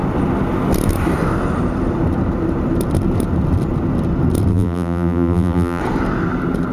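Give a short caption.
Steady road and engine noise inside the cabin of a car driving on a highway.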